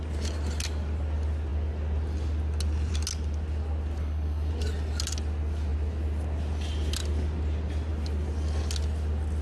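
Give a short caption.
Clear plastic clothes hangers being pushed along a clothing rack, clicking and clacking against each other in irregular bursts, over a steady low hum.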